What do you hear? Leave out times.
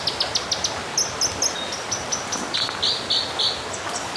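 Small birds chirping and trilling in quick repeated runs of high notes, over the steady hiss of a burning campfire and a bubbling stream.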